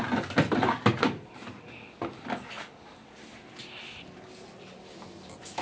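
Plastic detergent dispenser drawer of an LG front-loading washing machine being pulled out of its housing. It clatters and knocks for the first second and a half, then gives a few lighter knocks.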